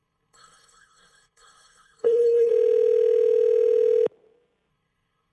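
Telephone line tones from an outgoing call being placed: a faint pitched tone in two short pieces, then a loud steady tone for about two seconds that cuts off suddenly.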